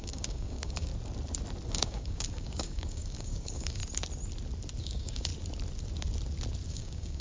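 Wood fire burning: irregular sharp pops and snaps of crackling logs over a steady low rumble.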